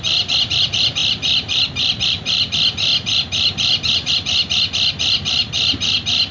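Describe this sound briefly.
Bird call played as a lure for bird trapping.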